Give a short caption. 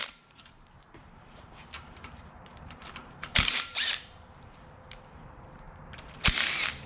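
A cordless power driver runs in about seven short whirring bursts, spinning out bolts to remove the front cover of a Honda L15B7 engine. Light metallic clicks and clinks fall between the bursts.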